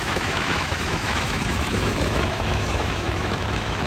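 Motorcycle being ridden along a road: the engine runs under a steady rush of wind and road noise.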